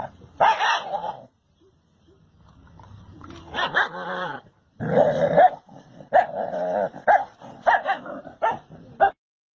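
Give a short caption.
A dog barking and yipping, a long string of short calls in runs, with a couple of brief pauses.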